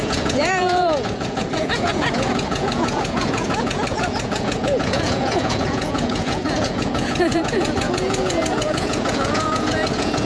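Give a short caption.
Tractor's diesel engine running steadily while pulling a farm trailer.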